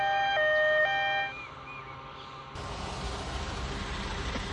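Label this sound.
siren and train horn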